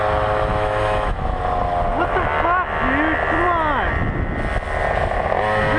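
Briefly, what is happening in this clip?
Small two-stroke engines of gas stand-up scooters running under way, one with a push-ported cylinder. The engine note holds steady for stretches and glides up and down in places as the throttle changes, over steady rushing noise.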